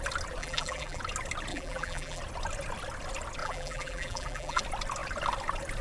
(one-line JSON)
{"title": "Laumeier Sculpture Park Springhouse, St. Louis, Missouri, USA - Laumeier Spring", "date": "2022-01-16 16:43:00", "description": "Recording of water from spring flowing into underground conduit near stone springhouse in Laumeier Sculpture Park", "latitude": "38.55", "longitude": "-90.41", "altitude": "170", "timezone": "America/Chicago"}